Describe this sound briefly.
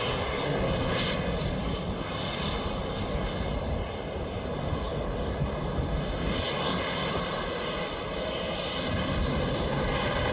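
Airbus A320 jet engines at taxi power.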